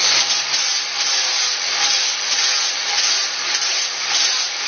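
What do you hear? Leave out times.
A few light clicks and knocks of bar clamps being handled.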